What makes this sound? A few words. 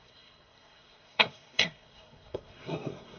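pots and pans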